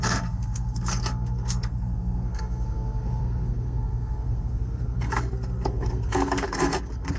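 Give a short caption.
Steel tow chains jangling and clanking as they are handled at the back of a tow truck, in several spells.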